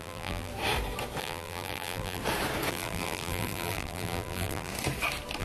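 A plastic safety box cutter's blade slicing through packing tape on a cardboard box: a rough scraping in several uneven strokes, with a few sharp clicks.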